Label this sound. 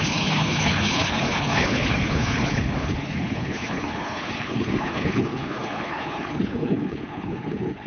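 turboprop aircraft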